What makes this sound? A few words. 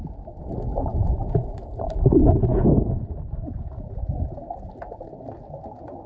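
underwater water movement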